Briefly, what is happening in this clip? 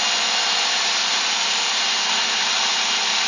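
Work Sharp Ken Onion Edition electric belt sharpener running steadily, its motor humming under the hiss of a knife's steel blade being drawn along the fine-grit belt to finish a convex edge.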